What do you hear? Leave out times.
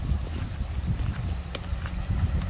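Wind buffeting the camera microphone: a continuous, uneven low rumble.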